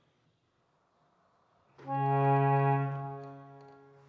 Eglise, Niévroz, France - Playing the harmonium in the church
Tech Note : Sony PCM-M10 internal microphones.